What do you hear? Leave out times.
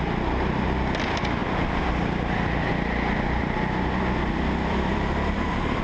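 Go-kart engine heard from on board, running hard at high revs, its pitch wavering with the throttle.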